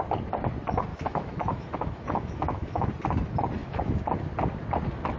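Hooves of a pair of harness horses pulling a carriage, clip-clopping on a tarmac lane in a steady rhythm of about three to four ringing strikes a second.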